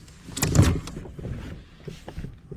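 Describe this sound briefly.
Spinning reel being wound in while a hooked perch is played from a kayak.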